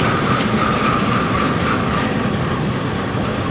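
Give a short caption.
Diesel locomotive running steadily as it rolls slowly along the track, with a few sharp clicks from the wheels and rails.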